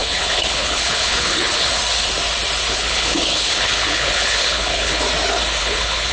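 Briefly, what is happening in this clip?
Chicken pieces sizzling in a black iron wok over a wood fire, with a steady hiss, as a spatula stirs and scrapes them.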